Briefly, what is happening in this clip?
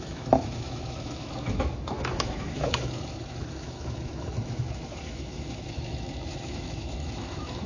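Reverse vending machine for deposit bottles and cans running with a steady hum while empties are pushed in, with a string of knocks and clunks as the containers drop in and are carried away.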